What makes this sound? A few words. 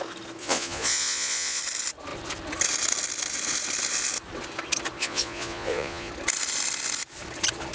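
MIG welder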